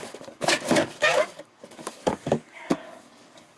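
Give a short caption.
Paper and packaging handled on a desk.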